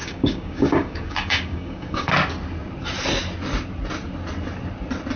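A few sharp knocks and clicks of hard objects being handled, the loudest about two seconds in, followed by a short breathy hiss.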